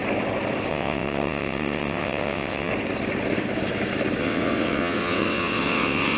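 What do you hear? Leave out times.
Water-well drilling rig running steadily while it drills: a continuous machine drone from the drill drive and its pump unit.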